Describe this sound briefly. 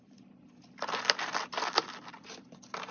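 Disposable plastic food containers and their lids being handled, a run of sharp clicks and crinkles.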